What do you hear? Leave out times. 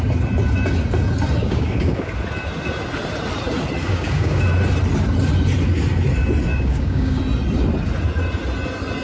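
Double-stack intermodal container cars rolling past at a grade crossing: a steady heavy rumble that swells and eases as the cars go by, with wheels clicking over the rails.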